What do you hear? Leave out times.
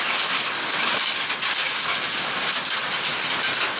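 Heavy rain pouring steadily with a continuous hiss.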